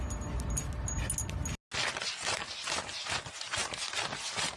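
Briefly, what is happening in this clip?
A steady low background hum with a few faint clicks.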